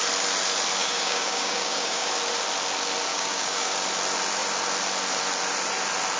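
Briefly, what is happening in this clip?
Engine-driven high-pressure cleaner running steadily with a loud hiss of water jetting from a surface cleaner onto concrete.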